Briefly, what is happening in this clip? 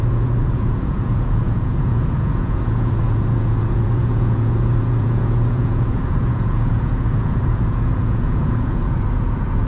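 Inside the cabin of a 1997 Honda Civic with a 1.4-litre four-cylinder petrol engine, cruising at motorway speed: a steady engine hum over tyre and wind noise.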